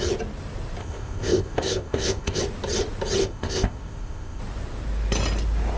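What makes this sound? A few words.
metal file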